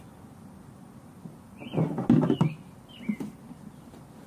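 A sharp knock inside a short low pitched sound about two seconds in, with a few brief high bird chirps around it and a smaller chirp a little over a second later.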